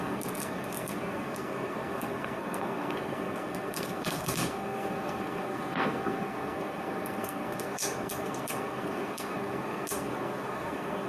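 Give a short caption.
Cooked crab leg shells cracking and snapping by hand and a knife cutting through shell on a plastic cutting board: scattered sharp cracks and clicks.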